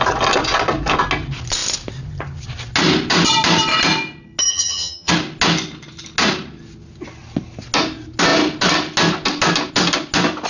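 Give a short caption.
Hammer blows on a steel truck-frame crossmember: a few scattered strikes.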